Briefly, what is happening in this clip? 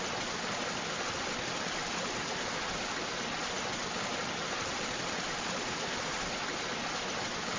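Whitewater rushing steadily through an artificial canoe slalom channel, a dense, even wash of turbulent water.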